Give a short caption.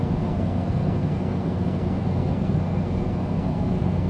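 Air conditioner running steadily: an even rush of air over a constant low hum, with no change in speed or pitch.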